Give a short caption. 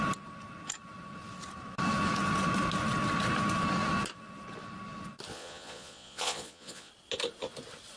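Metalworking lathe running with the chuck spinning, cutting a steel chuck adapter, a steady machine hum.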